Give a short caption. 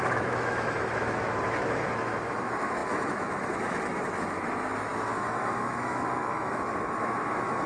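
1969 Polaris Mustang snowmobile's 372 cc JLO two-stroke engine running under way, its pitch rising and falling with the throttle.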